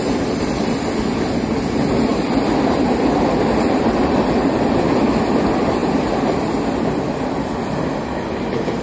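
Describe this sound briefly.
Metro train of blue-and-white cars passing on open track, its wheels rumbling and clattering over the rails with some wheel squeal.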